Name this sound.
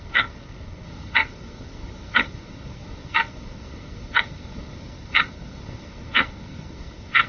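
clock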